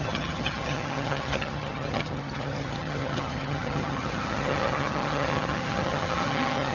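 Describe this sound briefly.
Hydraulic demolition excavator working a grab against a brick building.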